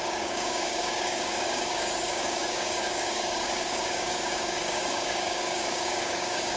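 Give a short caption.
Air compressor for a paint spray gun running steadily, a constant motor hum with no change in pitch or level.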